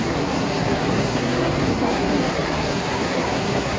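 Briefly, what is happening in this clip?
Steady rushing wash of sea surf along the shore, with a faint murmur of people's voices in the background.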